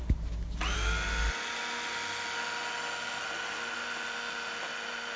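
Electric mini chopper's motor spinning up about a second in, then running with a steady whine as it blends banana, egg and oat batter until smooth.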